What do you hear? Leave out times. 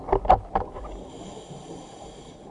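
Scuba diver breathing through a regulator, heard underwater.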